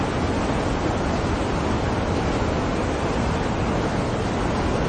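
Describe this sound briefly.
Wide waterfall pouring over a rock ledge: a steady, unbroken rush of falling water.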